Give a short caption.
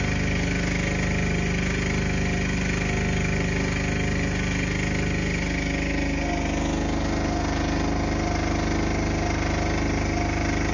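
Engine-driven paddle mixer running steadily under load, churning a batch of hemp hurd for hempcrete.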